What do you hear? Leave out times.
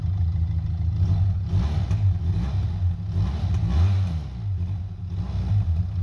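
Benelli TRK 502 X parallel-twin engine idling through its stock silencer.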